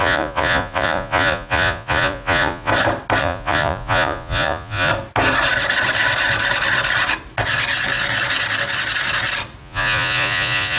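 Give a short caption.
Metal wire brush scrubbing stubborn rust off a steel knife blade by hand.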